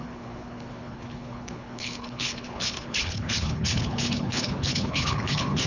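A 7/16 socket ratchet wrench clicking quickly, about five clicks a second, as it tightens a nut and bolt on the grappling hook's steel linkage. The clicking starts about one and a half seconds in.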